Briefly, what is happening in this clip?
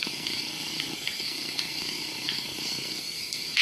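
Small crinkles and ticks of thin pop-can aluminium being folded and pinched with pliers.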